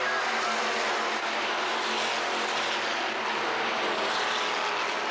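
A pack of stock cars racing around an oval track, their engines running together in a loud, steady blend.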